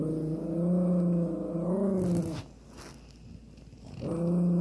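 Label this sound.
dog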